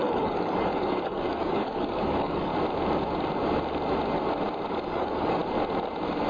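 Fire truck driving at road speed, heard from inside the cab: a steady engine drone mixed with road noise.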